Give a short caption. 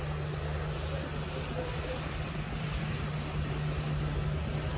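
Boat motor running at a steady low drone, with wind noise on the microphone.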